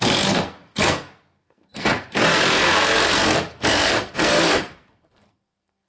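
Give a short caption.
Power drill running in a string of short bursts, about a dozen.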